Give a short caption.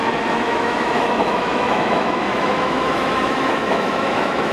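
Pullman Standard R46 subway train accelerating out of a tunnel station.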